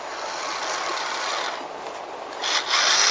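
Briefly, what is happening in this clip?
Vaterra Slick Rock radio-controlled rock crawler driving over frosty grass.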